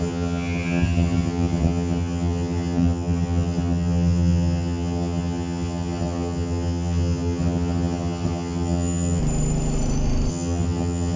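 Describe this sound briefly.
Inside an Alexander Dennis Enviro 200 single-deck bus on the move: a steady engine and drivetrain hum with low road rumble.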